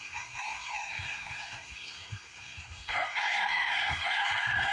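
A rooster crows once, a long call of about two seconds starting about three seconds in. Fainter bird calls come before it.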